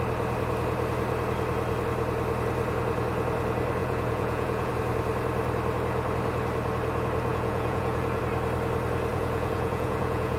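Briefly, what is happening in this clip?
Boat engine running steadily, a constant drone with no change in speed.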